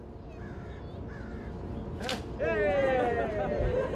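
Giant ceremonial scissors snap shut through a ribbon with one sharp crack just past halfway. At once comes loud, drawn-out cheering and whooping.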